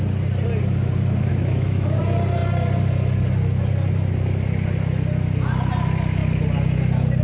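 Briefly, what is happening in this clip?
A car engine idling, a steady low drone that swells a little.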